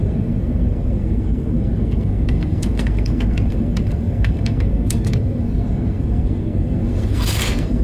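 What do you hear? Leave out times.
Keys tapping on a laptop keyboard in quick clusters, over a steady low aircraft-cabin rumble.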